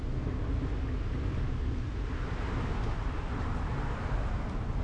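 Wind rumbling on the microphone of a camera carried on a moving bicycle, as a steady low noise. A car passes on the adjacent road, its tyre and road noise swelling and fading between about two and four and a half seconds in.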